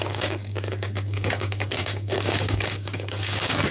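Paper pattern sheets crinkling and rustling as hands fold and hold the layers, with many small irregular crackles.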